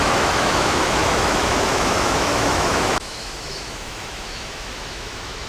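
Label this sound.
stream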